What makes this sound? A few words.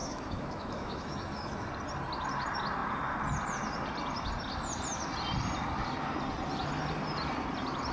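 birds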